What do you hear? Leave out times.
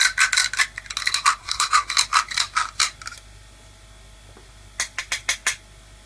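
Cut end of a copper pipe being deburred with a handheld inner-outer deburring tool: bursts of rapid rasping scrapes as the tool is twisted back and forth, cleaning the burr off the cut before fitting.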